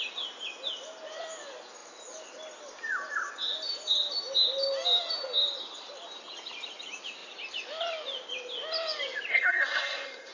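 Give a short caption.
Birds calling: many short, low hooting notes overlapping and repeating, with several bursts of a fast, high trill and scattered chirps.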